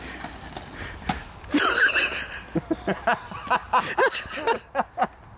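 A person laughing, a run of short quick laughs through the second half, after a brief louder outburst about two seconds in.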